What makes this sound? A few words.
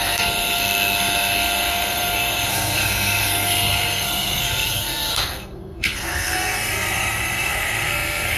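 hair clipper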